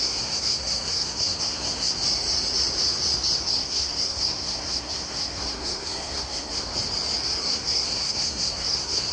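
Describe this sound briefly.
A dense, high, rapidly pulsing chorus of summer insects, part of a recorded Mediterranean summer soundscape played back through the installation's equipment.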